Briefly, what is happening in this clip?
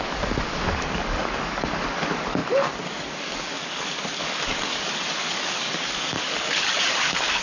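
Steady rain falling, with scattered sharp ticks of drops.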